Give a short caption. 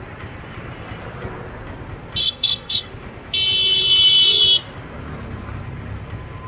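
Vehicle horn over steady road-traffic rumble.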